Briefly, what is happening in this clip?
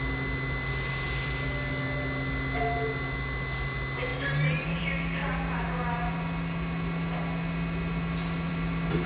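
Matsuura H-Plus horizontal machining center spindle running with a tool loaded.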